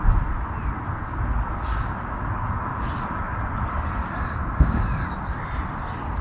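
A few short, falling bird calls over a steady low outdoor rumble, with a single sharp thump about four and a half seconds in.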